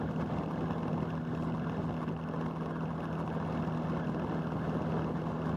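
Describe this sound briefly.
Motorcycle engine running at a steady cruise, with wind rushing over the microphone.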